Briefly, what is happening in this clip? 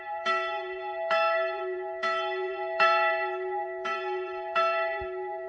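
A single swinging church bell ringing on its own.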